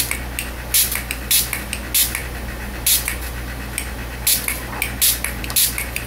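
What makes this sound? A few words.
spray bottle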